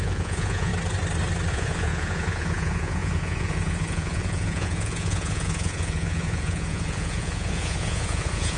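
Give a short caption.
A farm tractor's diesel engine works steadily under load as it hauls a paddy-laden trolley up onto the road.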